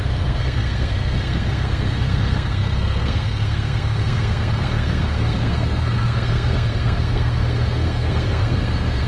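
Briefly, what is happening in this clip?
Motorcycle engine running steadily at cruising speed, heard together with wind rush on an onboard camera.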